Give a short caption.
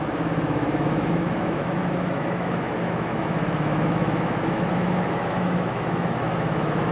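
Diesel locomotive engine running steadily, growing louder throughout as it draws nearer.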